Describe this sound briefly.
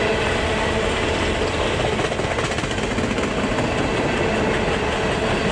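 Norfolk Southern coal hopper cars rolling past at a steady, unbroken level, their steel wheels running over the rails.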